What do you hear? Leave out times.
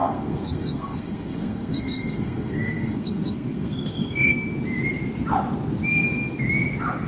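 Forest birdsong: a bird repeats a short two-note whistle.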